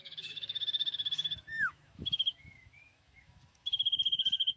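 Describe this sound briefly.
Common ioras calling.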